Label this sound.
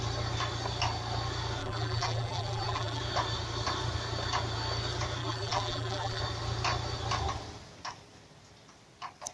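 ticking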